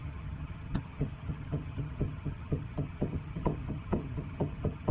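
Even, rapid ticking, about four ticks a second, starting about a second in, over a low steady hum.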